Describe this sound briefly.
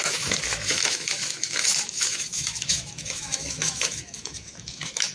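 Ruled notebook paper rustling and crinkling as it is folded and creased by hand into a paper boat, with irregular crackles as the folds are pressed and pulled.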